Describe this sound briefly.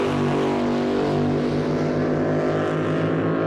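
Supercharged drag boat engines running hard on passes down the course, a loud, steady engine note.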